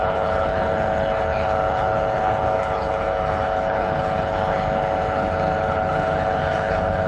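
An Indian electric locomotive's air horn sounding one long, steady chord of several tones as the train approaches, over the low rumble of the train.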